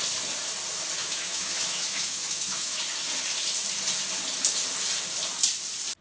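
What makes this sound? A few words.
shower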